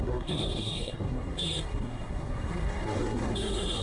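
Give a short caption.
Motorcycle under way at speed: steady engine and road noise, with heavy wind rush on the microphone. A high steady tone cuts in and out in patches several times.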